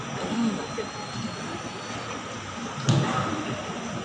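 Steady hiss of room noise with faint, indistinct voices in a large hall, and a single sharp knock about three seconds in.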